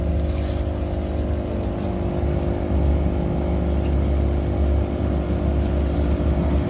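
Aquarium air pump humming with a steady low buzz that does not change.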